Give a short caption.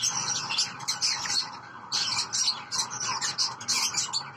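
Masked lovebirds chirping continuously: many short, high chirps in quick succession.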